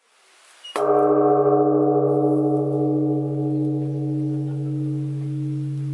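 Large bronze Japanese temple bell (bonshō) struck once with a hanging wooden log about a second in, then a deep, long ring that slowly fades, its tones wavering in strength.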